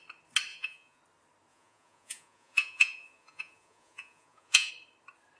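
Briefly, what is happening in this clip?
Wooden rolling pin clacking against a hard board while dough is rolled out: a dozen or so sharp, irregular clicks with a brief ring, some coming in quick pairs.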